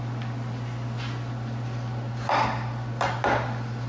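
Chef's knife knocking on a wooden cutting board as a lemon is cut in half: one sharp knock about two and a half seconds in, then two more close together about a second later, over a steady low hum.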